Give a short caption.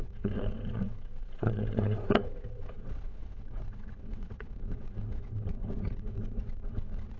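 Steady low rumble of a bicycle riding over a stone-mosaic pavement, picked up by a handlebar-mounted camera.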